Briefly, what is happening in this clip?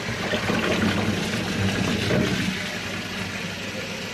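Kitchen tap running a steady stream of water into a stainless steel sink full of cherry plums, splashing as the sink fills.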